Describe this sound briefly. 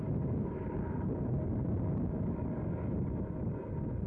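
Steady low rumble of Southern Pacific diesel-electric locomotives working hard up the grade, heard across the valley, mixed with wind on the microphone.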